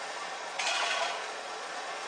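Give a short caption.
Steady rushing background noise.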